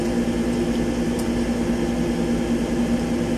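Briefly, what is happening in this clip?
A steady electrical hum with a few fixed low pitches.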